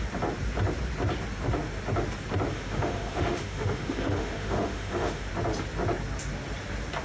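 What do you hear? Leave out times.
Irregular soft knocks, creaks and rubbing from a padded treatment couch and a leg being flexed on it during passive exercise.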